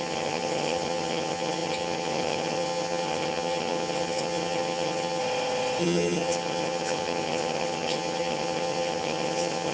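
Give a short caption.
Steady electrical hum.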